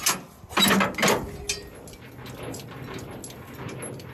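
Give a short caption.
Metal clicks and clanks as a semi-trailer's landing-gear crank handle is unhooked and swung out.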